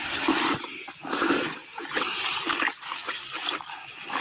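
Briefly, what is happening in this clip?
Water splashing and sloshing.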